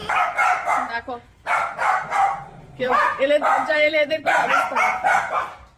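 A woman talking, with a small dog vocalizing.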